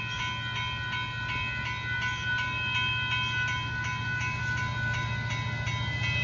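Railroad grade-crossing warning bell ringing steadily with evenly repeating dings, over the low rumble of an approaching freight train that grows slowly louder.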